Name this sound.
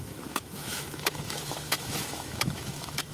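digging bar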